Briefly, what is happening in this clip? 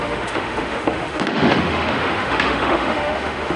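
Aerial firework shells bursting in a professional display.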